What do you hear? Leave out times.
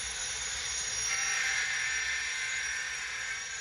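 Onboard sound of an N scale Union Pacific gas turbine locomotive model: a steady jet-like turbine whine and hiss from its small speaker as the train runs.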